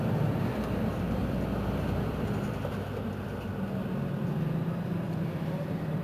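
Mercedes-Benz Citaro C2 city bus engine idling at a stop, a steady low hum that eases slightly partway through.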